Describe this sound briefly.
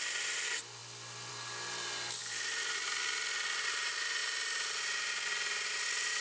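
Small bench belt sander running, with a steel blade blank pressed to its belt: a loud, bright grinding hiss while the high-carbon steel is in contact, broken by several short pauses where the blade is lifted off and only the motor's hum is left.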